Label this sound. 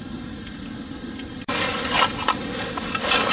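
camp stove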